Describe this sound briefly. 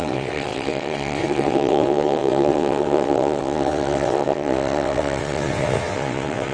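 Motorodillo (motorized rail car) running along the railway track.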